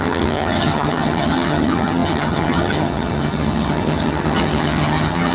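Hitachi hydraulic excavator's diesel engine running as its bucket dumps fill soil into a steel dump-truck bed, with earth and stones clattering into the bed. The low engine drone eases off about three seconds in as the empty bucket swings back.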